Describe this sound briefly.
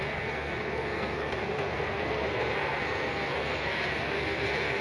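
A long string of O gauge model freight cars rolling past on three-rail track: a steady rumble and clatter of metal wheels on the rails.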